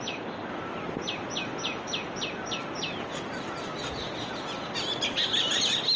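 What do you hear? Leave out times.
Wild birds calling over a steady outdoor hiss.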